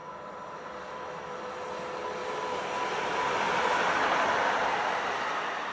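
Two-car electric tram-train (Karlsruhe Stadtbahn) passing at speed. Its wheels on the rails build from a distant rush with a steady whine to loudest about three and a half seconds in as it goes by close. The sound cuts off suddenly near the end.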